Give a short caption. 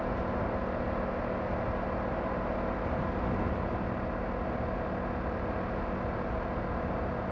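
Car driving at a steady speed: a constant engine hum with tyre and road noise, holding the same pitch throughout with no revving or gear changes.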